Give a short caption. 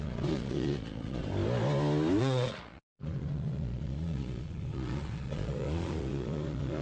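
Enduro dirt bike engines revving hard under load on a steep dirt climb, the pitch rising and falling over and over as the riders work the throttle.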